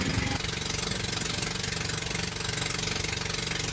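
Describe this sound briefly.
Engine of a motorized outrigger boat (bangka) running steadily under way.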